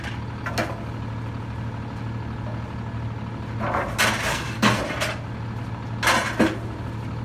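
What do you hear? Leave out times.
Rear-loader garbage truck idling steadily while wooden boards are thrown into its steel hopper, clattering and banging at irregular moments.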